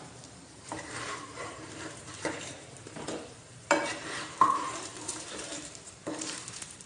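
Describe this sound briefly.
Aloo tikki patties sizzling in shallow oil in a nonstick frying pan while a wooden spatula scrapes and knocks against the pan, turning them over. There are several sharp knocks.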